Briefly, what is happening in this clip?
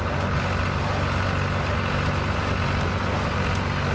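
John Deere 820 diesel tractor engine running steadily, pulling and driving a New Idea 551 square baler in the field.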